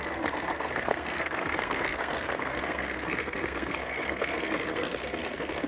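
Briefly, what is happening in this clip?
Tenspeed 9522-3 RC car's small electric motor running steadily, with many small clicks and crackles over it.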